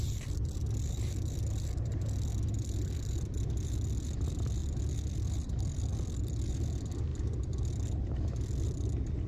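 Sportfishing boat's engines running steadily, a deep drone under a hiss of wind and water.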